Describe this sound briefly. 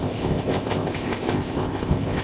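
Express train's coach running along the track, heard from on board: a steady rumble with the wheels clicking over the rails again and again.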